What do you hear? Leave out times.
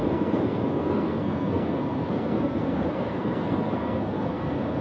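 Steady rushing cabin noise inside the Shanghai Maglev train cruising at high speed.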